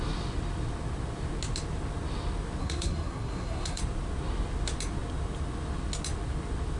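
Computer mouse clicks, each a quick press-and-release double click, about seven spaced roughly a second apart, faint over a low steady hum.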